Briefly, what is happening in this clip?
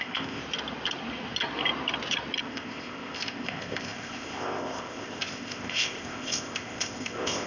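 Steady electric machine hum.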